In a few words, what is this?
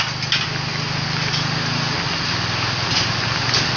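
rubble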